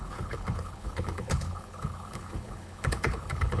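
Computer keyboard keys clicking as words are typed, in irregular runs of keystrokes with a quicker cluster near the end.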